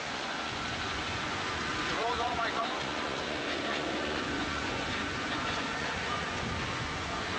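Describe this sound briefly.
Steady aircraft engine noise on an airfield, with people's voices in the background.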